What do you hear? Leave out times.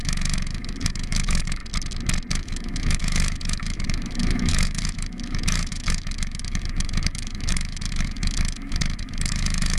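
Wind rushing over the microphone of a camera riding on a bicycle along a paved cycle path, with a constant rattle from the ride, and car traffic on the road alongside.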